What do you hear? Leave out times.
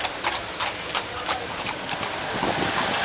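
Horse's hooves clip-clopping on the road as it pulls a carriage, an even run of sharp hoofbeats.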